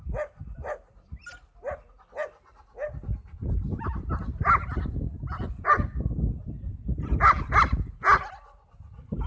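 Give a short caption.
A dog barking repeatedly in short clusters.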